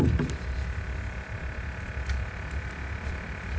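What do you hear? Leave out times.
Close rustling and knocking from clothing and gear handled against a chest-worn camera, with muffled talking.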